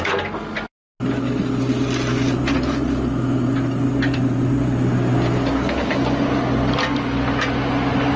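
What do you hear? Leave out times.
Bobcat E32 mini excavator digging: its diesel engine runs steadily under hydraulic load, its pitch shifting as the arm works. The bucket scrapes and knocks through soil and stones.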